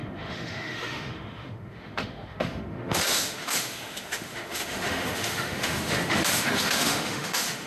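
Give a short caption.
Freight wagons rolling past close by, their steel wheels clacking over a rail joint in quick groups of sharp clicks over a steady rumble.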